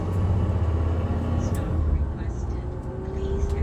Sound effects > Vehicles
2007 New Flyer D40LFR Transit Bus #2 (MiWay 0735)
I recorded the engine and transmission sounds when riding the Mississauga Transit/MiWay buses. This is a recording of a 2007 New Flyer D40LFR transit bus, equipped with a Cummins ISL I6 diesel engine and Voith D864.5 4-speed automatic transmission. This bus was retired from service in 2025.
2007, bus, cummins, d40, d40lf, d40lfr, driving, engine, flyer, isl, mississauga, miway, new, public, ride, transit, transmission, transportation, truck, voith